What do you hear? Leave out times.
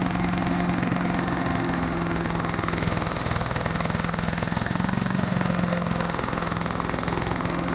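Petrol engine of a remote-controlled slope mower running steadily as it cuts long grass: a continuous drone whose pitch dips briefly now and then as the engine takes load.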